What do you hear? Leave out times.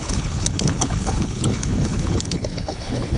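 Mountain bike on a sandy forest trail: wind rumbling on the microphone.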